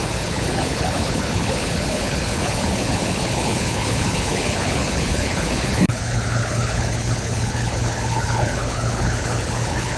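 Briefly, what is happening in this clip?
Steady rush of running water from water-park slides.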